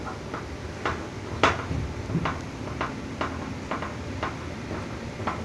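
Light, slightly irregular clicks and taps, about two a second, from hands fitting ribbon-cable connectors and parts on the keyboard circuit board inside a fire alarm control panel; one click just before one and a half seconds in is the loudest, and two come close together near the end.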